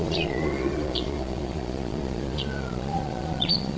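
Small birds chirping, with several short high chirps and a few gliding whistles, over a steady low hum.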